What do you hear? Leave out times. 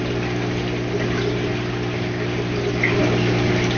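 Reef aquarium equipment running: a steady electrical pump hum under the rush and trickle of circulating water.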